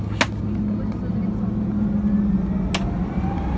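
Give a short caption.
Airbus A330-200's Pratt & Whitney PW4000 turbofans spooling up to takeoff thrust, heard from inside the cabin.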